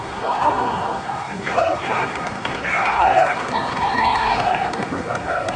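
Several people shouting and calling out over one another, with some splashing of water.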